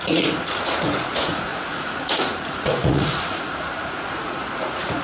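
A shrink-wrapped cardboard box of trading cards being handled and turned over on a table: rustling of plastic wrap and cardboard, with a few sharp knocks and a dull thump about three seconds in.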